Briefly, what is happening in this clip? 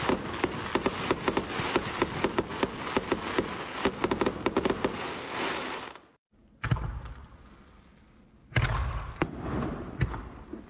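Consumer fireworks cakes firing.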